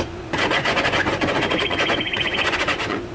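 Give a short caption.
Sanding an aluminium door panel.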